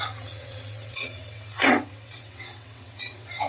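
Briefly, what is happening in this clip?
Steel spatula clinking and scraping against a steel kadai as prawns are stirred in it: a run of sharp clinks at irregular intervals.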